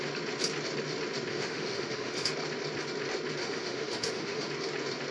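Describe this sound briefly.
Steady background hiss of the room.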